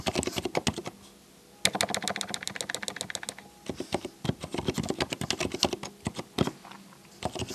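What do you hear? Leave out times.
Continuous touch-typing on a custom mechanical keyboard with Cherry MX Silent Red switches: rapid, dense key presses with a soft, mushy sound and a few short pauses.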